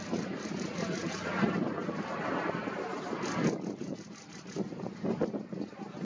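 Bombardier Dash 8 Q400 turboprop climbing away after takeoff, its two Pratt & Whitney PW150A engines and propellers droning steadily, then growing fainter from about three and a half seconds in as it recedes.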